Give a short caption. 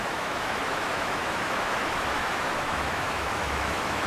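A steady rushing noise that slowly swells and eases, with no distinct strokes or events in it.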